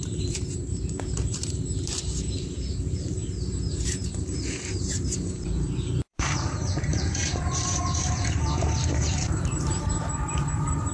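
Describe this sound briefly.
Cleaver cutting a fresh bamboo shoot: scattered crisp cuts and knocks over a low hum.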